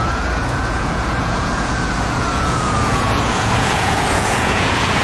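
City bus approaching and pulling up to a stop: a steady low rumble with a drivetrain whine that rises in pitch, then slowly falls as the bus slows, and a swell of noise near the end as it draws close.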